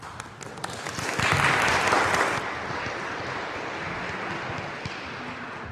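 A small congregation applauding: a few scattered claps at first, swelling to a full round of applause about one and a half seconds in, then slowly tapering off.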